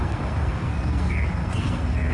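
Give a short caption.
A few faint bird chirps over a steady low rumble.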